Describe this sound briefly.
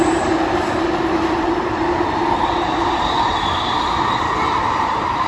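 London Underground Jubilee line 1996-stock train running through a tunnel, heard from inside the carriage.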